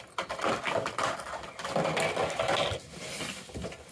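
Irregular clicks, taps and rustles of a clear plastic packaging insert and a vinyl Funko Pop figure on its clear plastic stand being handled on a wooden table.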